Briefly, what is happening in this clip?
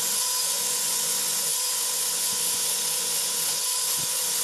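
A power drill spinning a wire wheel brush against the rusted steel of an old vernier caliper, scrubbing off the rust: a loud, steady whine with a scratchy hiss.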